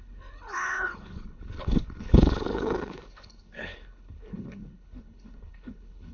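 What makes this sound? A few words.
cat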